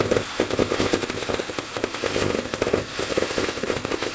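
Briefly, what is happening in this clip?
Fireworks display: a dense, rapid barrage of bangs and crackles from shells bursting overhead.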